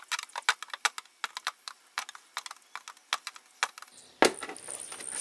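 Quick light clicks, about five a second, of a hot electric soldering iron tip tapping and melting through a thin plastic shoebox lid to make drainage holes. Near the end a knock and a brief hiss as the plastic lid is handled.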